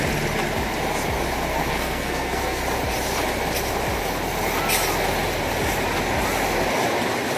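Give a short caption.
Passenger train coaches rolling past on the rails.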